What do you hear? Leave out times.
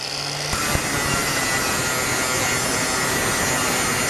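Electric angle grinder with a thin cutting disc cutting into steel, a loud, harsh, continuous grinding noise. Several times the cut eases for a moment as the disc comes off the metal, and the motor's steady running hum shows through.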